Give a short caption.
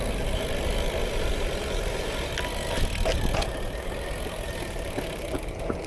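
Steady rush of wind on the action camera's microphone, with a road bike's tyres rolling on asphalt.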